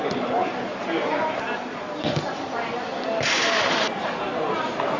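Football pitch ambience with players' voices in the distance, a single sharp ball kick about one and a half seconds in, and a brief rush of noise about a second later.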